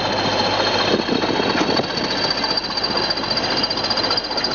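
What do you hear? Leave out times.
A pair of Class 20 diesel locomotives pulling a train away, heard from a carriage window.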